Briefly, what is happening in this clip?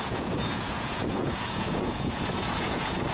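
Steady, loud noise of running motors.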